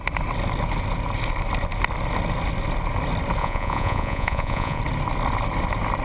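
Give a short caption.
Off-road vehicle's engine running steadily while it drives over a sandy dirt track, heard from a camera on the hood, with a few sharp knocks now and then.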